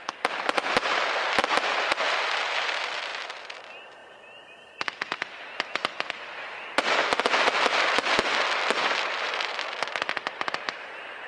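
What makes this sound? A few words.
fireworks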